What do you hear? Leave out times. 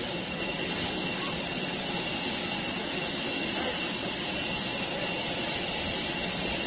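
Steady, loud jet noise from an Airbus A320 idling on the taxiway, heard close under the aircraft.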